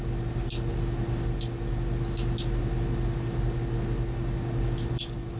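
Light, irregular clicks and ticks of a hex key and screw working against 3D-printed plastic rover parts, the sharpest a little before the end, over a steady background hum.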